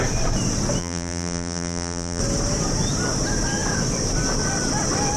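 Steady, high-pitched drone of insects, with faint short bird chirps from about two and a half seconds in.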